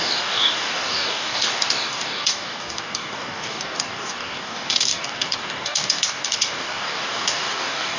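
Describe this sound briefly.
Steady rush of a valley stream with a few short bird chirps. Scattered sharp clicks and taps come through it.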